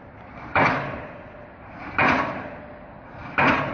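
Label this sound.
pile driver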